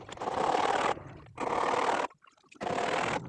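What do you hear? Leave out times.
Hand saw cutting through a wooden plank in repeated rasping strokes, broken by several short pauses.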